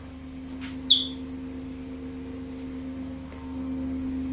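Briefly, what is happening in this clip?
A steady low hum that swells and fades.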